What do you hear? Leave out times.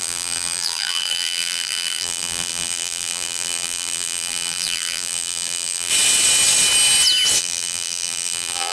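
A handheld power tool running steadily with a high whine over a hiss. It breaks off briefly a few times, each time with the whine sliding down.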